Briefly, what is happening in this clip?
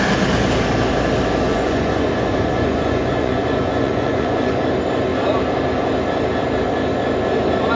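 Class 66 diesel locomotive's two-stroke V12 engine idling steadily while it stands, with another train passing close by.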